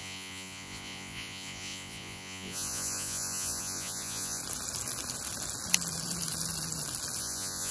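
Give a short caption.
Rain pattering steadily.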